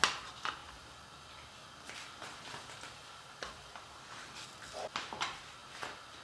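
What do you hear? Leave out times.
Kitchen clatter of dishes and utensils.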